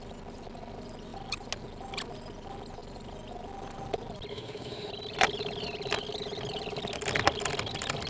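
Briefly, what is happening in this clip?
Rusty iron U-bolts, nuts and brackets clinking and knocking as they are handled and set down on a wooden workbench, over a faint steady hum.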